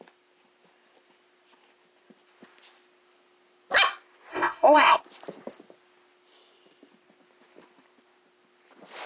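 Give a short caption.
Catahoula Leopard Dog puppy barking.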